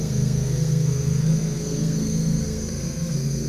新庄隧道, Shitan Township - motorcycle
Near the tunnel entrance, Next to the road, Holiday early morning, Very heavy locomotives on this highway, Cicadas call, Binaural recordings, Sony PCM D100+ Soundman OKM II
Shitan Township, Miaoli County, Taiwan, 24 September 2017